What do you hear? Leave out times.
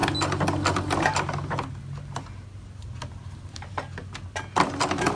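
Electric domestic sewing machine stitching through layered cotton and batting.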